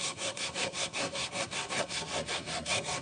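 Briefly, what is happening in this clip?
Hand saw cutting through wood in quick, even back-and-forth strokes.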